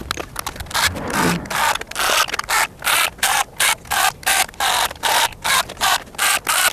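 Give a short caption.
Oil pan being fitted to a VW 1.9 L ALH TDI engine.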